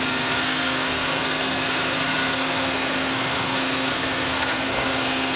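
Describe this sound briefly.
Engine idling steadily, a low hum and a higher whine that step up or down in pitch a few times.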